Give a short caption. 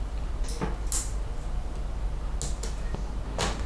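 About half a dozen faint, scattered clicks and taps from hands handling the plastic underside of a Sony Vaio laptop.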